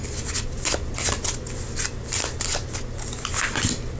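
A tarot deck being shuffled by hand: an irregular run of quick, crisp card flicks and clicks.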